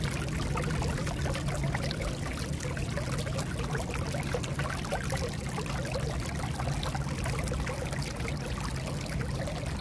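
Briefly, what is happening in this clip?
Storm runoff welling up through two openings in a stone-covered drainage outlet and running off in a shallow stream, gurgling and trickling steadily. With the soil already saturated, the buried leach line is acting as a discharge line and pushing the water back out.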